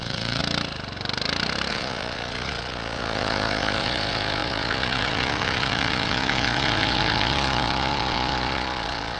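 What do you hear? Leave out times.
Yamaha Rhino 700 side-by-side on snow tracks, its single-cylinder engine revving up and down as it is driven through deep snow.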